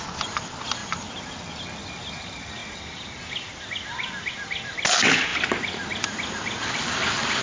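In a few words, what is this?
slingshot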